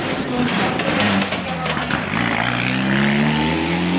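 Rally car engine pulling away, its note rising steadily through the second half, over crowd chatter.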